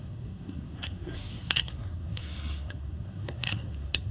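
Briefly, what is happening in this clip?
Screwdriver turning and snugging small screws into a carburetor's top cover: scattered light metal clicks and ticks, over a low steady hum.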